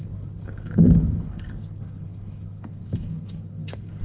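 A single dull thump about a second in, dying away quickly, over a low steady hum, with a few faint clicks later on.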